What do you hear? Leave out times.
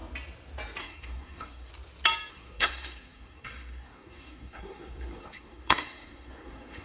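Steel pipe wrenches clinking and knocking against the steel drill pipe of a hand-operated soil-test borehole as the pipe is worked to bring up soil. The clinks come at irregular intervals over a low steady hum.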